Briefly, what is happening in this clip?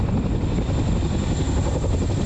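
Boeing CH-47 Chinook tandem-rotor helicopter running: steady, heavy rotor and turbine-engine noise.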